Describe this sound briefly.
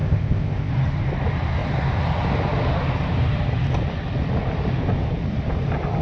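Wind buffeting the microphone of a handlebar-mounted camera on a road bicycle moving at about 38 km/h: a steady, loud low rumble.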